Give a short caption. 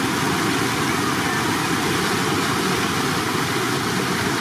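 Steady rushing of fast-flowing shallow floodwater, an even, unbroken sound with no distinct splashes.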